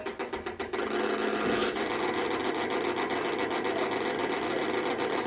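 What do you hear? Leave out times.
Replica Besshi No. 1 mining-railway locomotive running as it pulls away.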